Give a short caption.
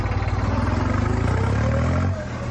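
Tractor engine running and revving in a string of short clips: a low steady run.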